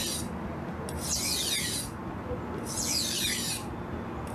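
Steel knife blade scraping in full-length sweeping strokes across a wet 1000-grit whetstone. It is a hissing scrape about every one and a half seconds, each stroke falling in pitch as the edge slides along the stone.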